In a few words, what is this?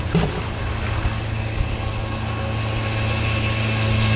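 engine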